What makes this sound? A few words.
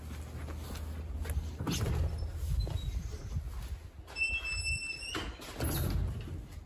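door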